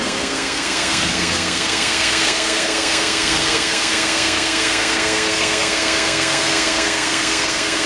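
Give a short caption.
A machine running steadily: an even mechanical drone and hiss with a constant hum.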